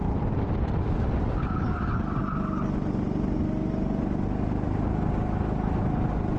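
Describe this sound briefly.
Go-kart engine running hard on track. Its pitch repeatedly drops and climbs as the kart slows and accelerates.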